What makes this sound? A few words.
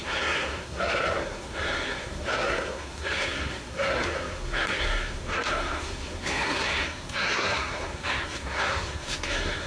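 breathing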